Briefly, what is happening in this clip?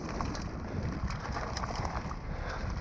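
Mountain bike riding fast down a rocky dirt singletrack, heard from a camera on the rider: tyres rolling and crunching over dirt and stones, with frequent clattering knocks from the bike over bumps under a constant low rumble.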